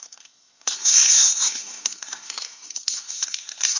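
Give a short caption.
Foil sticker packet being torn open and crinkled by hand.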